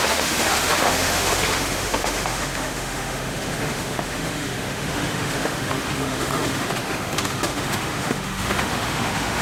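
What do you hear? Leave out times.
Off-road vehicle's engine running steadily at low speed as it crawls up a rough dirt trail, with scattered knocks and rattles over the bumps.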